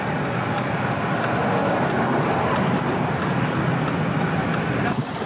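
Steady rushing noise, like a vehicle on the move, changing abruptly near the end.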